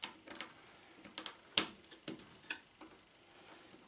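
Light clicks and taps from a hand tool and wires being handled at a screw terminal block, about seven in all and scattered, the sharpest a little after a second in.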